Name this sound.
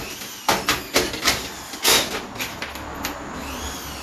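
drill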